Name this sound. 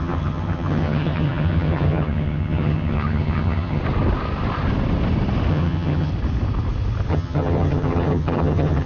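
wind noise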